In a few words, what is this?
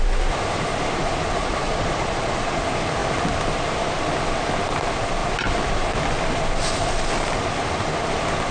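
ambience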